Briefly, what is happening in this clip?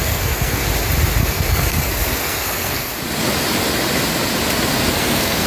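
Strong wind rushing through forest treetops, a steady hiss of tossing leaves.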